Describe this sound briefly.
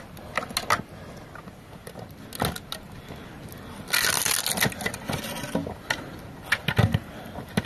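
Dry firewood being broken and handled: scattered sharp cracks and knocks of wood.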